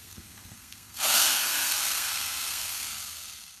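Hot-oil tempering (tadka) of fried onion, garlic and dried red chillies poured into cooked daal: a sudden loud sizzle about a second in that slowly dies away.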